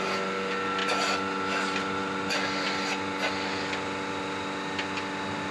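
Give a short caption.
Portable bucket milking machine's vacuum pump running with a steady hum while the teat cups are fitted to a cow's udder, with a few irregular clicks and knocks from the cups and fittings.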